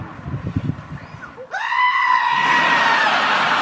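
A black-faced sheep gives one long, loud bleat, starting about halfway through, held fairly level and sagging in pitch as it ends. Studio audience laughter rises under and after it.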